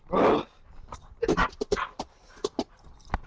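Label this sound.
dog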